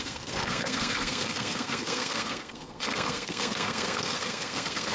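Ice cubes poured from a plastic bag into a metal ice box, clattering and crackling as they tumble in, with the bag crinkling. The sound thins out briefly about three seconds in, then picks up again.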